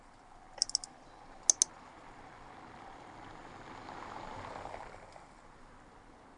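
Outdoor ambience on a walk through town, with a few short sharp clicks between about half a second and one and a half seconds in, then a broad swell of noise peaking around four seconds in.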